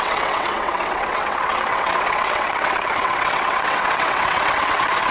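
MTZ tractor's four-cylinder diesel engine running at idle, with a steady whine above it, getting a little louder toward the end.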